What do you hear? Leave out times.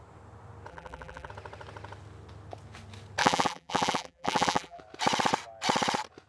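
M4-style airsoft electric rifle firing on full-auto.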